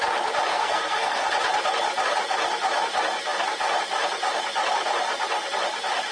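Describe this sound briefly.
Drill press driven by a washing-machine motor through a belt, boring a 16 mm twist drill through 10 mm steel plate: steady motor running with the grinding rasp of the bit cutting steel and chips breaking off.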